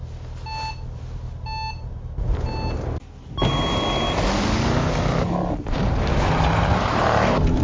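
Start-timer countdown beeps, three short ones about a second apart over an idling Range Rover Sport engine, then a longer final beep as the SUV launches. The engine revs hard, its pitch rising and dropping through gear changes, over a loud rush of tyres on loose rock.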